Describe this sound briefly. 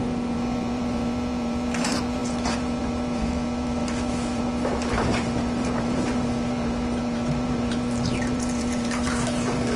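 Steady electrical hum.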